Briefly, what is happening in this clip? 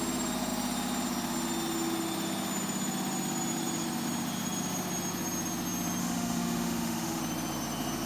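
Hotpoint WMFUG742 washing machine's drum spinning down after a spin, the smooth-sounding motor's whine falling slowly in pitch as the level eases off. Under it is a low hum that swells and fades from the slightly unbalanced load.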